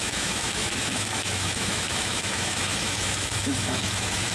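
Pineapple slices sizzling steadily in a hot, oiled grill pan, with a few faint crackles.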